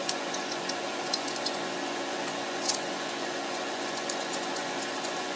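Scattered faint clicks and ticks of a small screwdriver and fingers handling a clear acrylic GPU water block as the terminal link's screws are driven into the acrylic, over a steady low hum.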